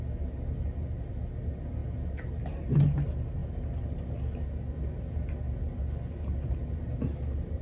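Steady low background hum, with a few faint clicks and a short, low vocal sound about two and a half seconds in as a drink from a water bottle ends.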